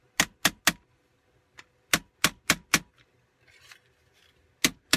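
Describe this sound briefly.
Yellow mallet striking a flattened aluminium bottle on a wooden board.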